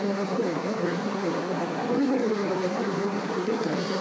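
Steady buzzing of a crowd of honey bees on and around a frame lifted out of an open hive.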